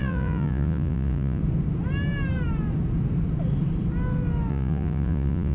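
Steady low hum of an Airbus A319's cabin noise, with three drawn-out cries over it, about two seconds apart, each rising and then falling in pitch.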